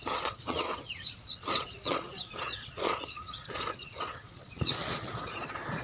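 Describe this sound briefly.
Irregular soft scratching and rustling of a hand stirring dry rice bran and wheat flour fish-bait mix on a woven plastic sack, with small birds chirping in the background.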